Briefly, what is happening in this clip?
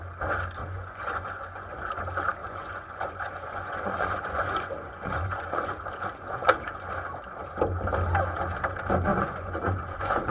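Water rushing and slapping against the hull of a 470 sailing dinghy under way.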